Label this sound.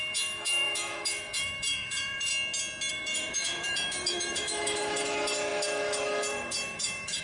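crossing bell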